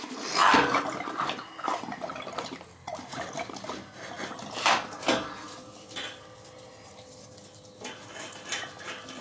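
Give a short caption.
Metal clinks and clanks of hand tools and fittings at the valve and union of a cast iron radiator being connected.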